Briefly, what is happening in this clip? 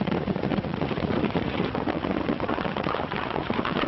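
A group of horses galloping, a dense continuous clatter of many hooves.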